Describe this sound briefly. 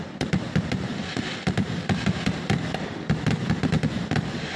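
Kerala temple-festival fireworks (vedikettu) going off: a dense barrage of rapid bangs and crackles in waves, broken by a few short pauses.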